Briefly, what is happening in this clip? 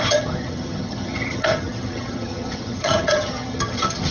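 Metal kitchen tongs clinking against a stainless steel pot as cooked shrimp are lifted out one by one: about seven sharp, separate metallic clinks over a steady low hum.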